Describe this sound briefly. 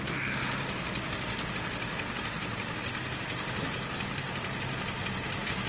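Heavy Hino diesel trucks running on a rough gravel road, with a steady low engine sound.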